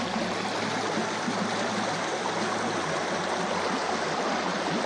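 Fast, turbulent river water rushing steadily close by.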